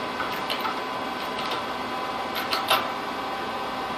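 Arbor press pushing a tapered roller bearing home on a mini lathe spindle: a few light metal clicks, with two sharper ones close together about three seconds in, over a steady hum.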